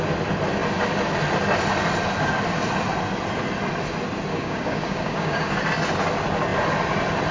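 Empty coal hopper cars of a CSX freight train rolling steadily past a grade crossing, a continuous rumble and rattle of wheels on rail, heard from inside a car.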